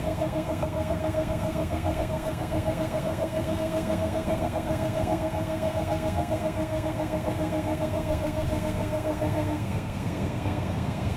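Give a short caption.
Detroit Diesel 6V92TA two-stroke V6 diesel of a 1985 GMC RTS transit bus running with a steady drone.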